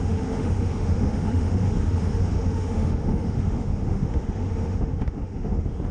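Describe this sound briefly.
Wind rushing over the microphone of a camera carried on a racing bicycle at speed, a low, steady rumble.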